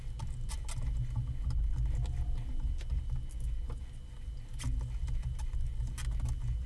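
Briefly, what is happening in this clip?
Wires being handled and bundled with nylon zip ties inside a metal amplifier chassis: scattered small clicks and rustles over a low handling rumble.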